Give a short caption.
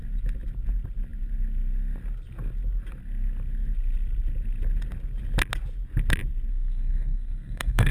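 1989 Volkswagen T3 Syncro van driving over a rutted off-road track, heard from inside the cabin.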